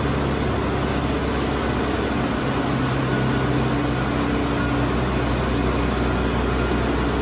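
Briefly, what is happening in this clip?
Streetcar standing at the platform.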